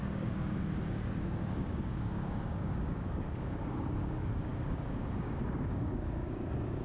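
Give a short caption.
Steady road and traffic noise heard from a vehicle moving with city traffic.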